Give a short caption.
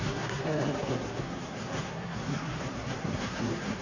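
Stiff-bristle scrub brush rubbing back and forth over a freshly glazed leaded stained glass panel, scrubbing putty residue off the glass and lead came to clean and polish it.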